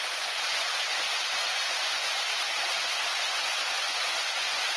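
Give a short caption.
Small waterfall pouring over rocks into a pool: a steady, even rush of splashing water, mostly hiss with little low rumble.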